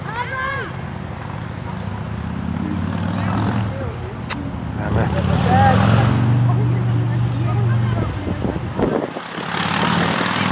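A motor vehicle's low engine rumble swells over several seconds, loudest a little past the middle, then fades away. Shouting from players and spectators comes over it at the start and here and there.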